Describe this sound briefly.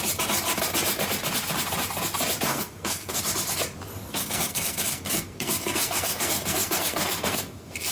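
Horsehair shoe brush stroked quickly back and forth over leather shoes, a rapid brushing hiss in long runs. It breaks off for short pauses several times.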